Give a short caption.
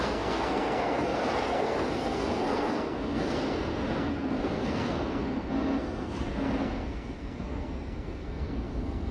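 A Kintetsu 21000 series Urban Liner Plus electric train pulling out of an underground station: a rising motor tone as it gets under way.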